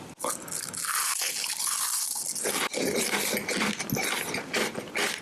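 A Bourbon Elise chocolate-cream wafer stick being bitten while still in its foil-lined plastic wrapper. The wrapper crinkles and the wafer crunches in a dense, crackly run with brief breaks, about two and a half seconds in and again near the end.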